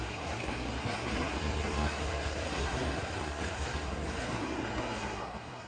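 Toei Asakusa Line subway train running at the station platform: a loud, steady rumble that dies away near the end.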